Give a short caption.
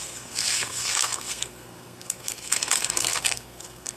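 Clear plastic sleeve pages of a ring-binder album crinkling as they are handled and turned.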